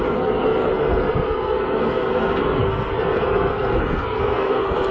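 Navee N65 electric scooter riding at a steady speed: a steady motor whine over wind and road rumble.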